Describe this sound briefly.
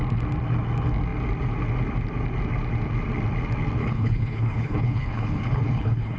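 Steady wind rush over the microphone of a camera riding on a moving road bicycle, with frequent small knocks and rattles from the road.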